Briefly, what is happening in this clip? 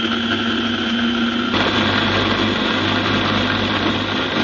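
Philips Avent baby food maker's blender motor running, puréeing strawberries, honey and Greek yoghurt.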